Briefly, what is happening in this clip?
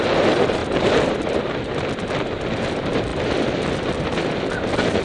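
Wind rushing over the microphone of a camera carried on a moving road bike, a steady rushing noise with a couple of louder gusts.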